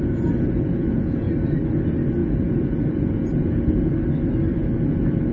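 Airliner cabin noise at cruise: a steady low rumble of airflow and jet engines with a constant hum running through it.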